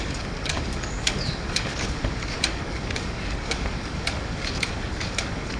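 Steady low wind rumble on the microphone, with irregular sharp clicks or taps about two to three times a second.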